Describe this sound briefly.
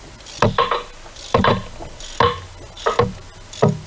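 Ratchet wrench on a long spark plug socket, clicking and knocking in about a dozen sharp, irregular strokes as it is worked back and forth to loosen a spark plug.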